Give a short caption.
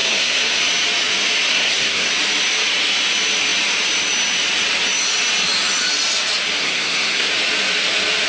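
Chencan 3023 CNC plate-making machining center running, its saw spindle cutting board sheets with a steady high whine and hiss.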